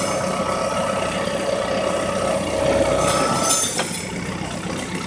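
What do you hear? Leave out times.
John Deere 4066R compact tractor driving, with repeated metallic clanging from the front end over its running sound, the clanging fault the machine is being checked for.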